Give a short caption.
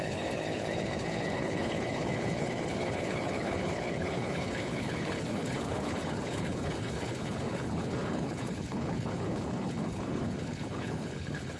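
Small 80cc bicycle engine running as the motorized bike is ridden.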